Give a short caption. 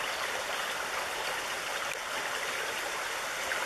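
A small forest creek running with a steady rush of water. About five short, sharp clicks stand out above it, scattered through the time.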